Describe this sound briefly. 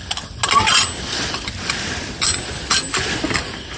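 Light metal clinks and clatter of camp cookware and a wire pot stand being handled on a wooden table, a series of short sharp clicks.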